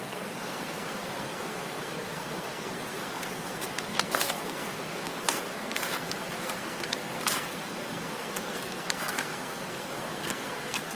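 Paper poster being peeled and torn off a wooden board wall: a string of short crackling rips and rustles, most between about three and a half and ten and a half seconds in, over a steady hiss.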